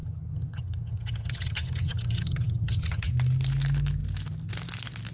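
Foil Pokémon booster pack wrapper crinkling and crackling in the hands as it is worked open, in quick irregular crackles that thicken about one and a half seconds in and again near the end.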